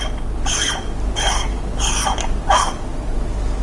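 Threaded aluminium lens element being unscrewed by hand, a series of about five short scraping twists roughly 0.7 s apart, fading out in the last second.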